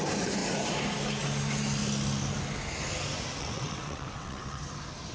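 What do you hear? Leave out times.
Road noise heard inside a moving car: steady tyre and engine rumble on a rough city road with tram rails.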